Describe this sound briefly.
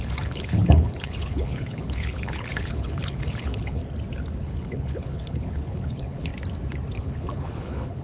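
Water trickling and sloshing in a concrete fish pond.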